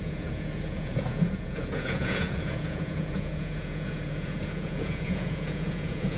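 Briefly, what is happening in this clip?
Excavator crushing a refrigerator with its claw. Engine running steadily under irregular crunching and scraping of sheet metal and knocks.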